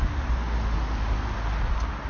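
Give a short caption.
Road traffic: a steady rumble of cars moving along the street.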